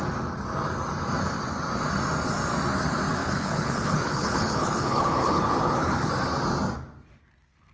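Propane roofing torch burning steadily, heating a granulated modified-bitumen cap sheet to strip its granules. The noise drops off sharply about six and a half seconds in.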